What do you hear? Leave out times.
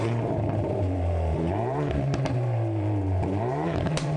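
Hyundai i30 N Performance's 2.0 turbocharged four-cylinder heard at its twin tailpipes, idling at a steady, raised speed.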